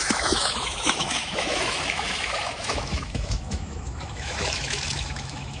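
Water lapping and sloshing around a boat's hull on a lake. A low steady hum comes in about three seconds in.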